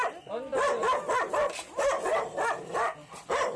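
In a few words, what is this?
street traffic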